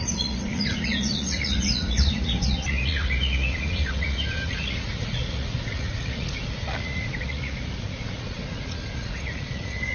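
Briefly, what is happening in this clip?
Small birds chirping and calling now and then.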